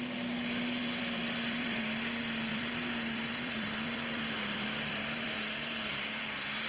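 Heavy super stock pulling tractor's diesel engine at full throttle under load, dragging a weight-transfer sled and blowing black smoke from its twin stacks. The engine note holds steady, wavering only slightly in pitch.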